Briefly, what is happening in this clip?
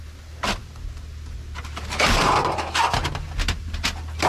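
Thin sheet-metal flashing being handled on a corrugated steel roof: a couple of light clicks.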